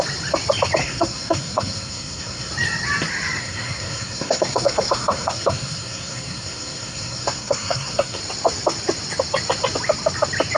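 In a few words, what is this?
junglefowl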